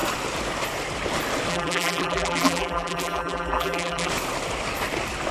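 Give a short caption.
Fat bike wheels splashing and churning through a shallow river.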